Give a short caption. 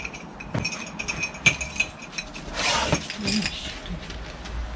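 A string of light glassy clinks, each ringing briefly at the same high pitch.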